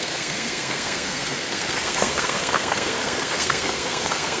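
Pot of chicken curry bubbling as it simmers, with many small pops over a steady hiss.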